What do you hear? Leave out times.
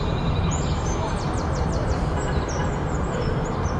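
Birds chirping and trilling in repeated short phrases over a steady rumbling background noise.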